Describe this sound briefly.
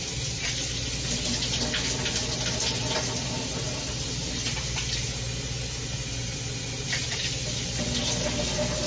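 Kitchen tap running steadily into a sink while canned chickpeas are rinsed, with a few light clicks and clatters.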